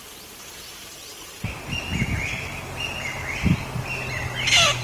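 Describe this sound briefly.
Female Eurasian teal calling.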